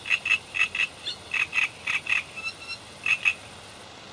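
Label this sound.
frog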